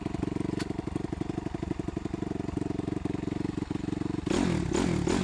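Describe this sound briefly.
Suzuki RM-Z250 single-cylinder four-stroke motocross engine, fitted with a Pro Circuit exhaust, idling steadily.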